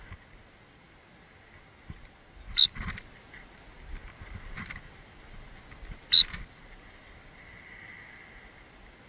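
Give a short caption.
Gundog training whistle.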